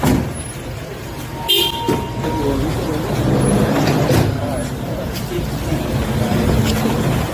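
A minivan's doors shutting, two sharp knocks about half a second and four seconds in, over a running vehicle and voices. A short high beep sounds about one and a half seconds in.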